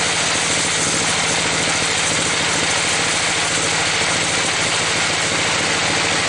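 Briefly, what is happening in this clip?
Band sawmill running steadily, its blade cutting lengthwise through a trembesi (rain tree) log. The noise is loud and even, with no pauses.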